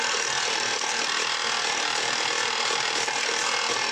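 KitchenAid stand mixer running steadily, its beater churning thick cheesecake batter in a stainless steel bowl.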